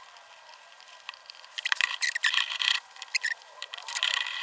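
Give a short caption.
Masking tape being peeled off freshly painted cast-iron vise parts and crumpled, in irregular crackling, rustling bursts, with a few sharp clicks of the metal vise parts being handled and fitted.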